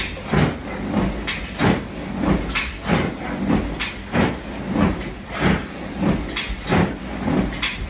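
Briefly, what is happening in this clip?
A man doing crunches on an exercise mat.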